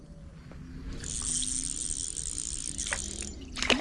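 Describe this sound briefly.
Creek water lapping, with handling noise from a fishing rod and reel.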